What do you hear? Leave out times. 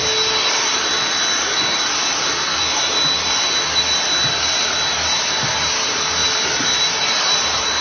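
Gtech cordless handheld vacuum cleaner running steadily with a high motor whine while being worked over the stairs.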